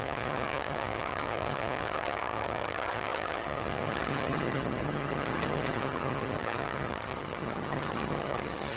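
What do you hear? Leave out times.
Steam-hauled passenger train running.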